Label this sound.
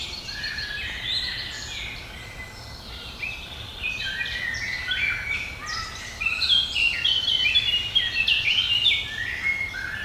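bird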